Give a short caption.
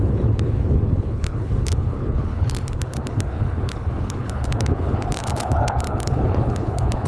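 Wind buffeting the microphone with a steady, fluctuating low rumble.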